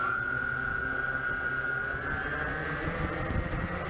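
Walkera Tali H500 hexacopter's electric motors and propellers spinning on the ground just after spin-up: a steady whine that climbs slowly in pitch over a low rumble of prop wash.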